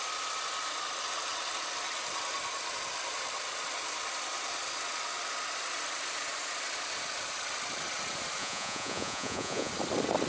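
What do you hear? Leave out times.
Chevrolet Tornado's four-cylinder engine idling steadily with the hood open.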